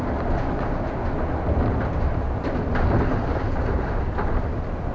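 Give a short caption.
City bus running, heard from inside: a steady engine and road rumble with scattered rattles and clicks.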